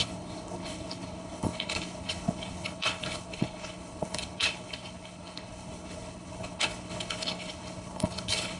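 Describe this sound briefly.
A deck of divination cards being shuffled by hand, with scattered sharp card snaps and taps.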